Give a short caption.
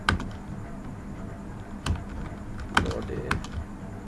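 Typing on a computer keyboard: unevenly spaced key clicks, slow and irregular, over a low steady hum.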